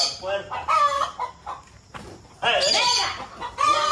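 Chickens clucking, in a few separate calls that rise and fall in pitch, about a second in and again around three seconds in.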